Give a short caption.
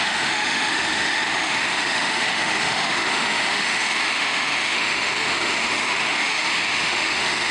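Boeing C-17 Globemaster III's four Pratt & Whitney F117 turbofans running at taxi power as the aircraft rolls past: a loud, steady jet roar with a high whine whose pitch bends slowly.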